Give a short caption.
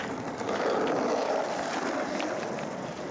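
Skateboard wheels rolling over rough asphalt.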